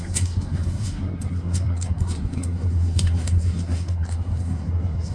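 Rustling and crinkling of paper wrapping being pulled off a new high-heeled shoe, with many short clicks and taps, over a steady low hum.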